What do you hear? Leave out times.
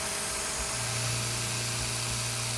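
Milling machine spindle running with an end mill cutting an oval slot into a metal plate, a steady machine whine.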